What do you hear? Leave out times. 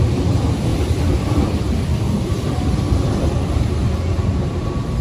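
Steady low rumble of a Keihan train standing at the platform with its doors open, heard within the noise of an underground station platform.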